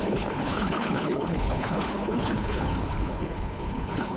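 Steady noise of water around a small boat, with wind on the microphone and faint, indistinct voices in the first second or so.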